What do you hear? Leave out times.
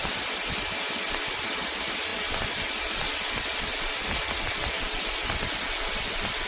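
Steady, loud hiss like radio static or white noise in a Cessna 172's cockpit audio, with no voices.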